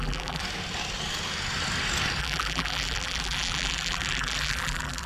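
Small electric RC Formula 1 car running laps: a faint high motor-and-gear whine that rises and falls a little with speed, over a low rumble on the microphone.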